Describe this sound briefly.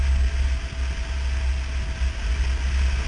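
Wind rumbling on the microphone of a moving motorcycle, swelling and easing, with the motorcycle running underneath.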